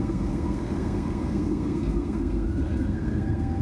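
Inside the cabin of a Boeing 737-800 at take-off: a loud, steady low rumble, with the whine of its CFM56-7B engines rising in pitch from about halfway in as they spool up to take-off thrust.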